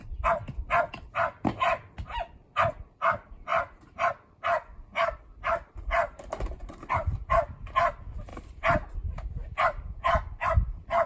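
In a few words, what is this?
dog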